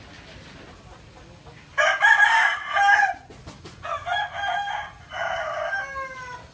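Rooster crowing once: a loud, drawn-out cock-a-doodle-doo in three phrases. It starts about one and a half seconds in, lasts about four and a half seconds and ends on a falling note.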